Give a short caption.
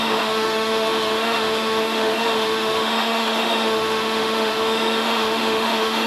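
Countertop blender motor running continuously, blending a thick mix of fruit, cream cheese and milk.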